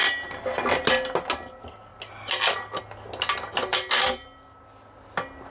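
Small steel hardware clinking and knocking as a J-hook with its washer and lock nut is handled and fitted through a steel tie-down bar: irregular clusters of light metal clicks, the sharpest about half a second in.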